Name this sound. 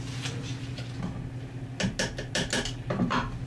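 clicks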